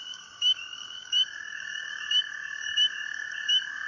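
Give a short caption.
A chorus of frogs calling.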